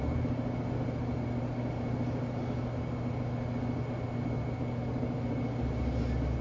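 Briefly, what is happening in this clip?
Electric potter's wheel running steadily, its motor giving a low hum with a thin high whine. One sharp click late on.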